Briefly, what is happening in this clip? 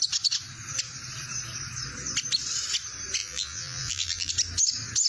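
Male olive-backed sunbird (sogon) giving its fast, continuous ngriwik chatter, a dense run of rapid high chirps over a low background hum.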